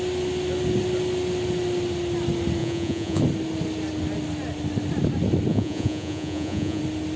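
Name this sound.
machine hum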